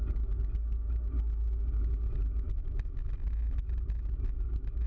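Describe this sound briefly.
Wind buffeting the microphone of a bike-mounted camera while cycling along a road: a steady, loud low rumble.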